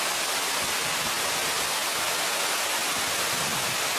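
Steady rushing of a waterfall, an even wash of falling water with no breaks.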